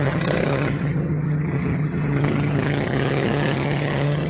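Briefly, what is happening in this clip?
Road traffic: a motor vehicle's engine running.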